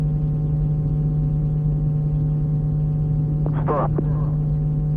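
Steady low electrical hum on the broadcast audio feed, with faint steady higher tones over it and a brief snatch of a voice about four seconds in.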